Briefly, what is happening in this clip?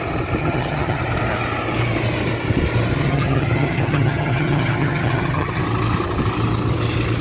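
Truck engine running steadily with a low hum.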